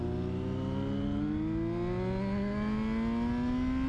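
Yamaha FZ6's 600 cc inline-four engine pulling in one gear as the motorcycle accelerates, its pitch rising smoothly and steadily.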